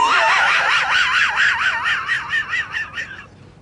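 A woman's long, high-pitched wavering shriek, her voice wobbling rapidly up and down in pitch and climbing, then breaking off after about three and a half seconds.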